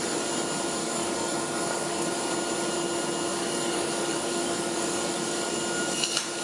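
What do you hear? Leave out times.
Table saw running and ripping thin strips of wood, with the dust collector drawing air through the saw's dust ports. A steady motor and blade hum sits under the cutting noise, which grows stronger and weaker several times as the strips are fed through.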